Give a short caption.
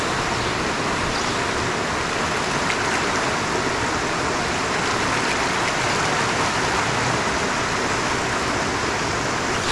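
Mountain stream rushing steadily over rocks.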